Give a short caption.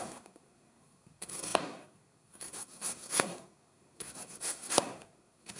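Chef's knife slicing half an onion into julienne strips on a plastic cutting board.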